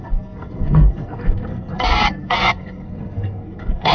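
Cabin noise inside a Range Rover L322 TDV8 crawling over a rough sandy track: a low rumble with a few knocks, the strongest about a second in. Four short hissing noises come twice around two seconds in and twice near the end.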